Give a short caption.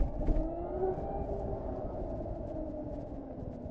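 Harley-Davidson LiveWire's electric motor whining over wind noise while riding.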